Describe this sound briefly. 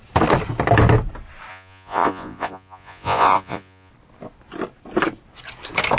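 Small objects being handled and set down inside a camper van: a string of irregular knocks, clicks and light rustling.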